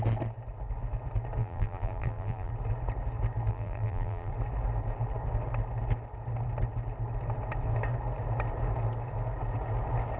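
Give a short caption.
Bicycle rolling along a concrete path, picked up by a handlebar-mounted GoPro Hero 4.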